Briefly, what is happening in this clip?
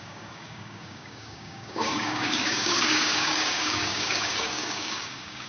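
Toilet flushing.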